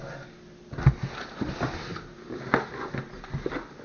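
Packaging being handled on a wooden table: a dull thump about a second in, then scattered light knocks and the rustle of a stiff paper or cardboard sheet being lifted out.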